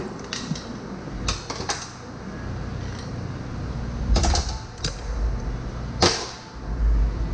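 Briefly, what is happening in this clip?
Scattered sharp clicks and knocks of steel flat screwdrivers against a small zero-turn mower wheel's steel rim as the tire bead is pried on by hand.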